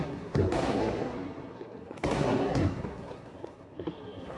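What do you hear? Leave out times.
A 30-shot sky shot fireworks cake (Elephant Brand 'Night India') firing in sequence.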